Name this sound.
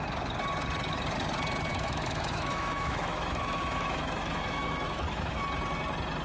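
tractor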